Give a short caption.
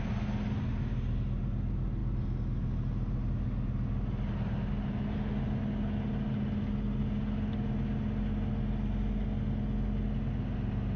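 Semi-truck's diesel engine running steadily at low speed, heard from inside the cab while the truck maneuvers slowly.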